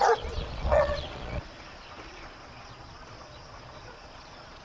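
Dogs barking, two sharp barks in the first second or so; then the sound cuts off suddenly, leaving only a faint steady hiss.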